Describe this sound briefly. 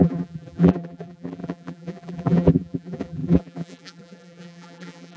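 Irregular thumps and scuffling from a ferret and a cat tussling.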